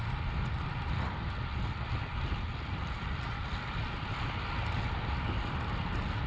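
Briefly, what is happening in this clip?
Steady wind rush on the microphone of a road bicycle riding fast.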